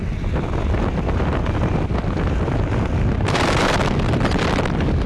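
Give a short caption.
Steady rumble of road and wind noise inside a car at motorway speed, with wind hitting the microphone.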